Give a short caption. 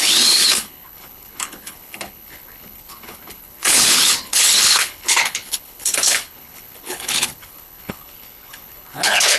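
Cordless DeWalt power tool running in about eight short bursts, each with a rising whine as the motor spins up, undoing the bolts that hold the front brake backing plate and steering arm to the hub. Faint clicks and metal clinks of loose parts come between the bursts.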